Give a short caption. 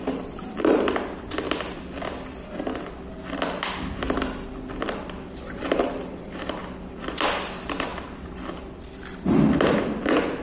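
Shards of a broken clay kulhad (terracotta cup) being crunched between the teeth close to the microphone: an irregular run of sharp, brittle crunches.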